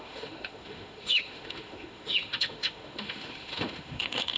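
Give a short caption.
Eurasian tree sparrows chirping in short, scattered calls at a seed feeder, with wing flutters as birds land and take off.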